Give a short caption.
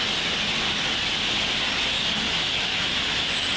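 Steady din of a large flock of roosting crows and other birds calling all at once, so dense that no single call stands out.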